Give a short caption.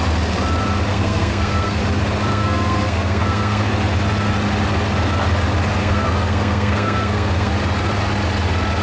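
Heavy diesel earthmoving machinery (a Shantui crawler bulldozer and dump truck) running steadily with a constant low engine drone.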